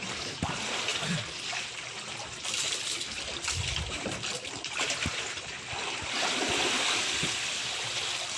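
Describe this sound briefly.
Sea water lapping and trickling against the side of a small fishing boat: a steady wash with a few faint knocks.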